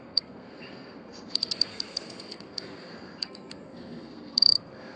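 Fixed-spool fishing reel's drag clicking in short irregular runs as a hooked carp pulls line off against it: scattered single clicks, a quick run about one and a half seconds in, and a brief fast burst near the end.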